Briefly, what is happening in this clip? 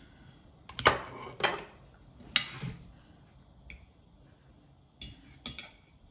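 Utensils clinking and clattering against dishes, a string of sharp knocks.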